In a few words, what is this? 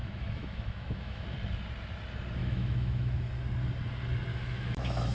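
excavator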